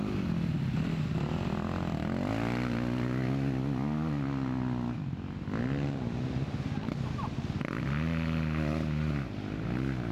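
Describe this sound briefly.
Motocross bike engines on a race track, revving up and down over and over.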